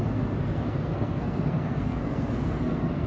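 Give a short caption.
Steady low drone of a passing inland cargo barge's diesel engine, with wind buffeting the microphone.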